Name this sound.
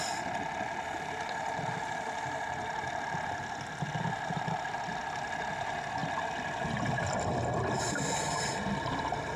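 air bubbles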